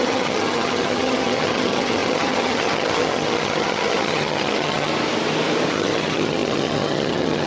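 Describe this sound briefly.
Cabin noise of a Beechcraft Duchess light twin in flight: the steady drone of its two piston engines and propellers over a constant hiss of air.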